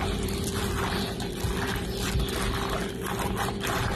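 Plastic food-prep glove crinkling and raw chicken squelching in a yogurt-and-spice marinade as a hand mixes it in a glass bowl; faint, irregular soft rustles.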